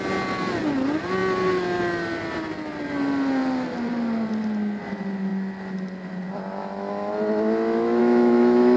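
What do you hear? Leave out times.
Racing motorcycle engine heard from an onboard camera, pulling hard up through the revs out of a corner and getting much louder.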